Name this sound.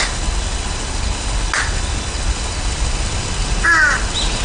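handclap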